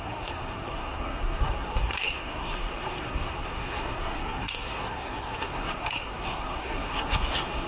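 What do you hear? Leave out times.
Hand pruning shears snipping through apple-tree twigs.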